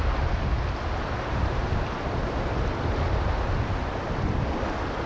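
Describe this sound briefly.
Fast river water rushing through a rocky riffle, with gusty wind buffeting the microphone in low rumbles.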